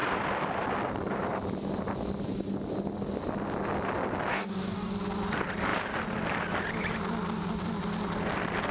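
Dead Cat 450 quadcopter's motors and propellers droning, with heavy wind noise on the onboard microphone; the hum shifts in pitch a few times as the throttle changes.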